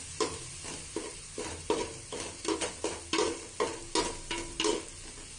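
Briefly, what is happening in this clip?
A perforated spatula scrapes and knocks against a metal pot as curd is stirred into a sizzling masala.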